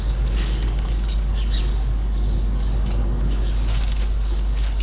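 A steady low background hum, with faint, short bird-like chirps scattered through.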